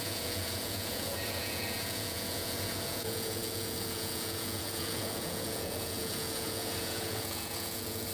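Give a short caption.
MIG/MAG welding arc crackling steadily as the wire feeds into the joint, with a low hum underneath.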